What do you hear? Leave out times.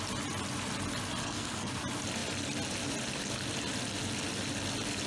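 Striped red mullet frying in hot oil in a pan, a dense, steady sizzling crackle over a low hum.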